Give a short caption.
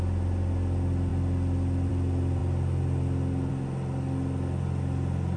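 Van's RV-10 single piston engine and propeller under takeoff and climb power, a loud, steady drone heard from inside the cockpit.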